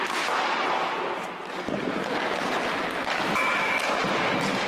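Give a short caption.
Hockey skate blades scraping and carving on the ice in repeated swells of rushing noise, with a few sharp knocks.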